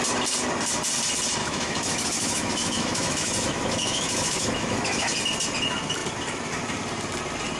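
Pipe-cleaning test rig running: a steady mechanical whirr of the machine drawing a cable through a large pipe, with hissy scraping and faint squeals from the brush inside. It gets slightly quieter about two-thirds of the way through.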